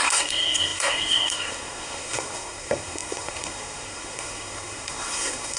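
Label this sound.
watch bracelet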